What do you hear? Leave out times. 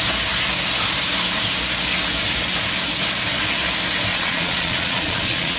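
Chicken frying in hot oil in a pot: a steady sizzle that eases off slightly.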